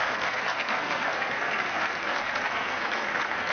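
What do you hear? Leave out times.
Audience applauding in a large hall.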